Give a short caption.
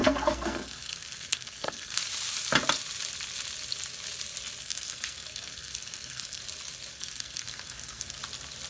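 Whole shell-on shrimp sizzling in hot oil with garlic in a nonstick frying pan, with a few knocks of a slotted spatula against the pan as they are turned.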